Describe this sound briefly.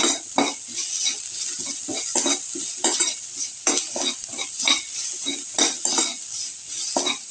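Sliced onions, garlic cloves and ginger sizzling in oil in a steel kadai while a spatula stirs them, scraping and clicking against the pan over and over.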